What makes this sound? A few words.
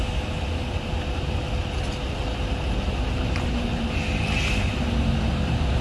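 bus engine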